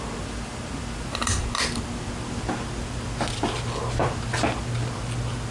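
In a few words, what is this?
ceiling fan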